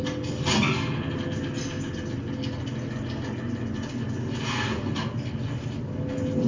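Low, steady rumbling drone with a thin steady hum from a TV drama's soundtrack, with two brief soft hissing noises, about half a second in and about four and a half seconds in.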